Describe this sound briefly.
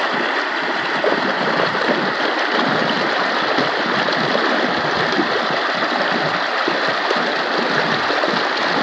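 Mountain stream tumbling over rocks in small cascades: a steady rush and splash of water.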